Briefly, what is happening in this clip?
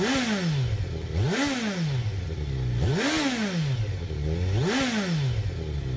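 Kawasaki Versys 1000 inline-four engine running through an SP Engineering aftermarket silencer.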